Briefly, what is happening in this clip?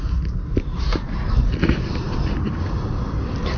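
Low steady rumble of wind on an action camera's microphone, with a man's breathing and a few light knocks.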